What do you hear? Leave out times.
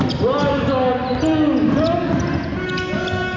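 A basketball bouncing on a wooden sports-hall court, with players and spectators shouting.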